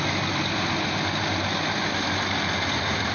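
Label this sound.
truck engine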